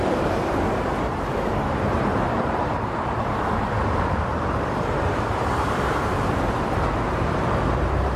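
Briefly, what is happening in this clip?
Steady airport apron noise: a continuous roar of aircraft engines and ground traffic.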